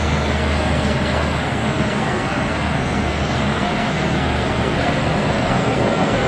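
Steady hum of distant city traffic: an even, low rumble with no distinct events.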